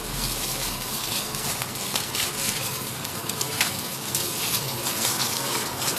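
Hot glazed spareribs and their juices sizzling in aluminium foil in an air fryer basket: a steady hiss with scattered small crackles.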